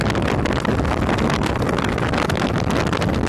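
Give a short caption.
2005 Suzuki Boulevard C50's 805 cc V-twin engine running steadily as the motorcycle rides along, mixed with heavy wind noise on the handlebar-mounted phone's microphone.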